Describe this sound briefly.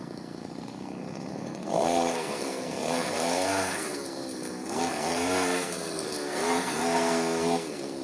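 Brush cutter's small engine revving up and down again and again.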